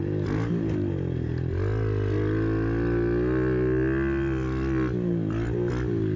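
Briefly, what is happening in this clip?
Kawasaki KLX110 pit bike's single-cylinder four-stroke engine being ridden, revving up and down with its pitch rising and falling on the throttle.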